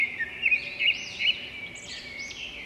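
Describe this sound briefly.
Steady engine running.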